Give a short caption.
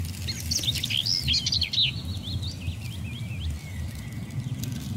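Songbird singing.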